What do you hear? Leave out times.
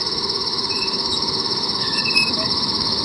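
Night insects chirping in a steady, high, fast-pulsing trill, with scattered short chirps.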